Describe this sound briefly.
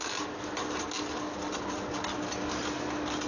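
Heavy face lathe running with a steady hum while machining a rotor shaft.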